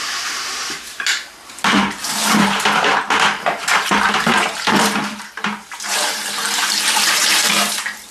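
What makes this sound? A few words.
pouring water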